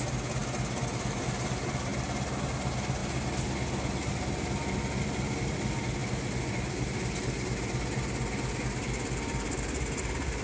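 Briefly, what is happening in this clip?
Indonesian CC 204 diesel-electric locomotive pulling its train out, its engine running with a steady low hum.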